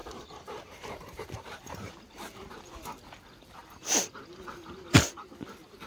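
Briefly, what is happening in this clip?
Two dogs play-fighting, with panting and scuffling.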